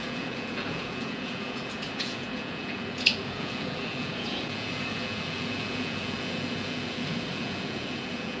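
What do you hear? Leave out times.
A steady low hum of room machinery.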